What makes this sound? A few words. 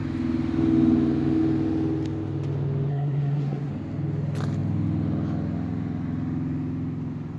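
car engine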